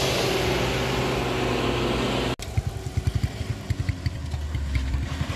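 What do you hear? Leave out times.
A large bus's diesel engine running as the bus passes close.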